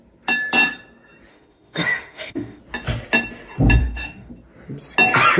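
Metal spoons clinking against ceramic bowls of stew: a few light, briefly ringing clinks as the spoons scoop, and a low thump about four seconds in. A voice breaks in near the end.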